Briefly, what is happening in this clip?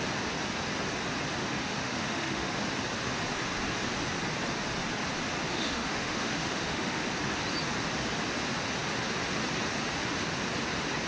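Steady rush of a river pouring over a waterfall into whitewater rapids.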